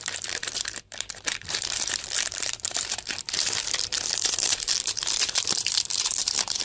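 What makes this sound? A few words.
snack wrapper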